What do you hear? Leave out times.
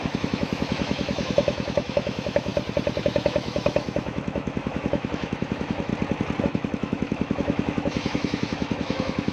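Table circular saw ripping a block of jackfruit heartwood lengthwise into planks, over the steady, rapidly pulsing run of the engine that drives it.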